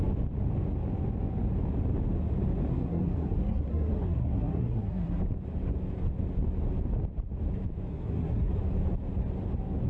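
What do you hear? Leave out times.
Willys M38 Jeep driving at a steady speed, its four-cylinder Go-Devil L-head engine running evenly under loud wind noise rushing over the windshield-mounted microphone.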